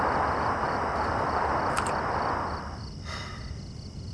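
Night-time outdoor ambience: a steady hiss with insects chirping in a faint, even pulse. A click comes about two seconds in, and a car door shuts around three seconds in as the driver gets in, after which the hiss drops away.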